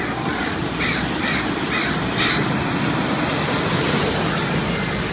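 A crow cawing, about five quick caws beginning about half a second in, over a steady low background rumble.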